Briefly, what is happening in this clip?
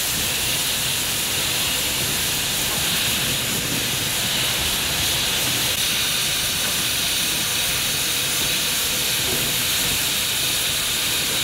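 Steady loud hissing rush of a moving steam locomotive, a Bulleid West Country class Pacific, running alongside another train, with no separate exhaust beats standing out.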